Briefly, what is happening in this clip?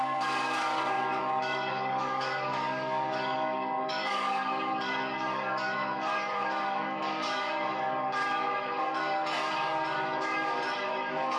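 Church bells of St. Vitus Cathedral swung by hand on ropes.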